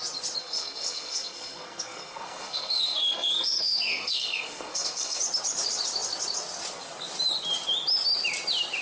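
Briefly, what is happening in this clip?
Oriental magpie-robin (kacer) singing.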